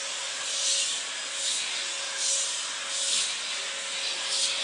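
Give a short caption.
Dyson vacuum cleaner running steadily, a constant motor hum with one fixed tone under a high suction hiss. The hiss swells into brief rasps as the brush head is stroked over a dog's short coat.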